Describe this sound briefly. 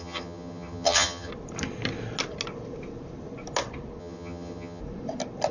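Handling noise of an analog multimeter and its test leads being moved and set down: scattered clicks and knocks.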